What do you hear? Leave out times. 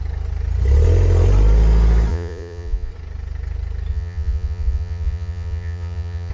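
Toyota Hiace engine running at a steady idle while it warms up after a hard cold start.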